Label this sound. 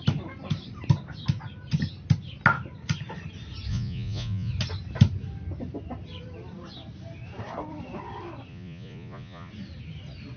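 pestle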